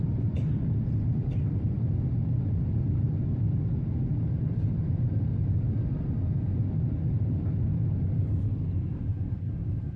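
Jet airliner cabin noise on approach to landing: a steady low roar of the engines and rushing air.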